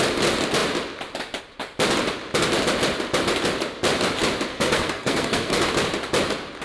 Fireworks and firecrackers, Traffic sound, Baishatun Matsu Pilgrimage Procession
Huwei Township, Yunlin County, Taiwan